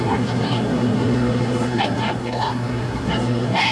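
Seaplane engine and propeller droning steadily, heard from inside the cabin, with passengers' voices talking over it.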